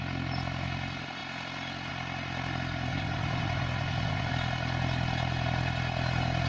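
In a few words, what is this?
tractor engine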